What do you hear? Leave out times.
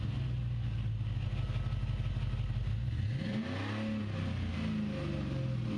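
A 2004 Jeep Grand Cherokee's 4.7-litre V8 running through a Flowmaster 50 HD muffler and 3-inch exhaust: idling steadily.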